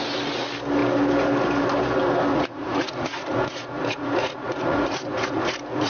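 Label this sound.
fish scaling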